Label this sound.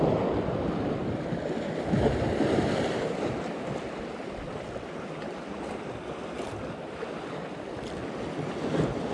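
waves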